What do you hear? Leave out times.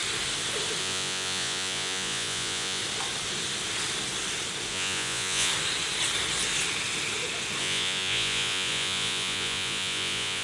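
Thin slices of pork belly sizzling steadily on a hot griddle as their fat renders out.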